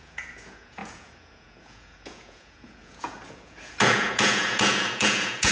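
Sledgehammer striking a welded bracket on a steel motorcycle frame: a few light taps, then about four seconds in five hard ringing blows in quick succession, about 0.4 s apart. He is knocking off a tab that has been part-cut so that it snaps off along the cuts.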